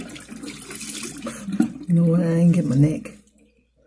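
Water running from a bathroom tap into the sink during face washing, cutting off about three and a half seconds in. A voice sounds briefly over it near the end.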